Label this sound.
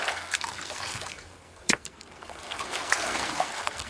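waves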